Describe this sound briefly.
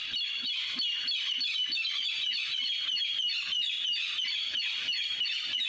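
Barred rails calling.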